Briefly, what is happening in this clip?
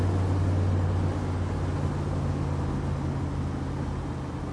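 Backdraft RT3 roadster's 427R crate V8 running steadily while driving.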